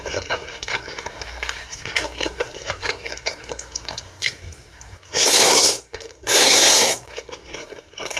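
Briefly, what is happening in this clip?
Loud slurps of cold buckwheat noodles (naengmomil) sucked up from the bowl, about ten in all, in four groups of two or three. Fainter crackling mouth sounds come between the groups.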